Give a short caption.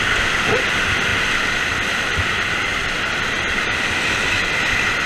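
Whitewater rapids rushing steadily around an inflatable raft.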